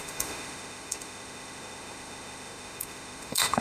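A few faint computer keyboard keystrokes: soft clicks in quick succession near the start and one more about a second in, over near silence, with a brief, slightly louder rustle just before the end.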